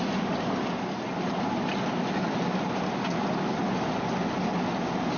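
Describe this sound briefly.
Steady in-flight cabin noise of an Airbus A330 at cruise: the constant roar of engines and airflow, with a few faint light ticks over it.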